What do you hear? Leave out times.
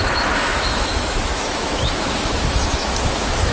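Spring woodland ambience: a steady hush of leaves rustling in the breeze.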